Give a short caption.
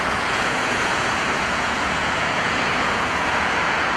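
Steady road traffic on rain-wet roads.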